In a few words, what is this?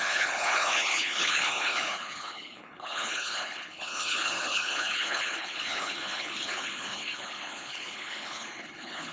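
RC car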